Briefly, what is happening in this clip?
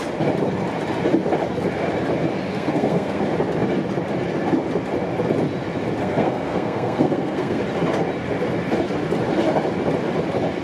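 Sanyo Electric Railway 5000 series electric train running at speed, heard from the driver's cab: steady running noise with wheels clacking over the rail joints.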